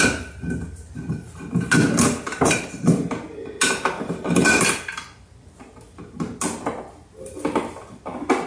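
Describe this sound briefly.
Screwdriver working against a metal electrical junction box overhead: irregular metallic clinks, knocks and scrapes, each with a short ring from the box.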